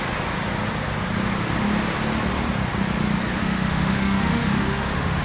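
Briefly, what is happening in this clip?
Steady traffic on a rain-wet multi-lane road: a continuous wash of car and bus engines and tyres.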